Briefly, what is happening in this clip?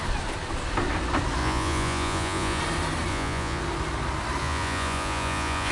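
Dump truck's engine running steadily, a continuous low rumble.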